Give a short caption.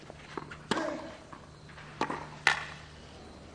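Tennis rally on clay.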